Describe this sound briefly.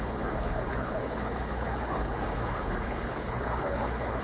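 Busy city intersection: cars and SUVs driving through over a steady low traffic rumble.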